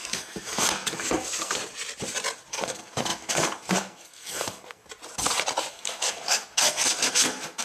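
Cardboard box being handled and worked at: irregular rubbing and scraping with scattered sharp knocks, as a tight-fitting inner accessory box is struggled free of it.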